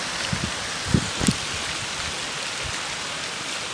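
Steady hiss of heavy hurricane rain falling, with a few brief low thumps in the first second and a half.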